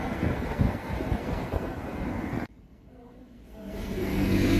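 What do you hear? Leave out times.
Buses and street traffic passing a roadside bus stop: steady engine and tyre rumble.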